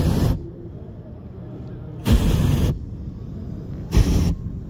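Hot air balloon's propane burner firing in three short blasts, each about half a second, with a second or two between them; the middle blast is the longest.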